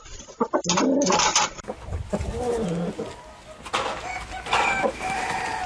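Chickens mating: a rooster's wings flap and clatter as he mounts a hen, loudest with a short squawk about one and a half seconds in, followed by several low calls that bend in pitch and a higher call near the end.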